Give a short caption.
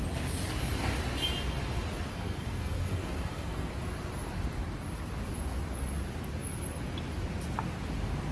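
City street traffic: cars and motorbikes running on the road in a steady low rumble.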